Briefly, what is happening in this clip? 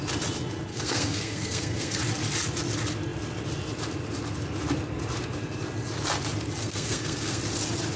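Plastic cling film crinkling and crackling in a few short bursts as it is peeled off a glass bowl, over a steady low background hum.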